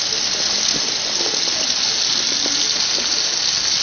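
Kitchen tap running steadily, its stream splashing into a stainless steel sink.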